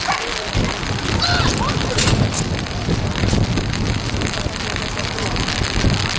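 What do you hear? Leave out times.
Dogs yelping and barking in short bursts, mixed with voices, over a steady low rumble.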